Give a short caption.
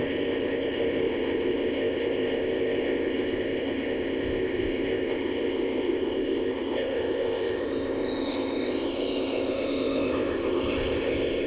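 Steady electric whine of a 1/14-scale radio-controlled model vehicle's motor running.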